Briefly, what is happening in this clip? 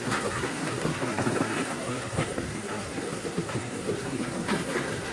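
A belt-driven jaw stone crusher running, with a steady mechanical rumble and irregular clattering and cracking as rock is crushed between its jaws.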